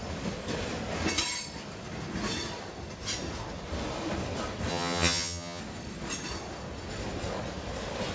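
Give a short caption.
Freight cars loaded with lumber rolling past close by.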